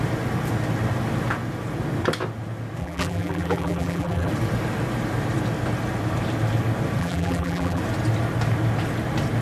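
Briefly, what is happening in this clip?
Thin-sliced meat sizzling and simmering in its juices in a nonstick frying pan, over a steady low hum, with a few light clicks.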